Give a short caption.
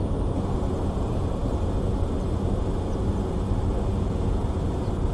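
Steady low rumble of a distant four-engine jet cargo aircraft touching down and rolling out on the runway.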